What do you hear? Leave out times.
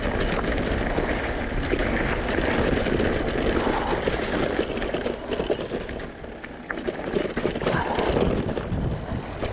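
Riding noise of a mountain bike on a trail.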